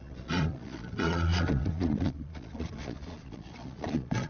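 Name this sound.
wheel-arch liner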